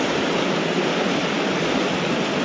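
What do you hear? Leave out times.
Mountain stream running over shallow rocky riffles: a steady rush of water.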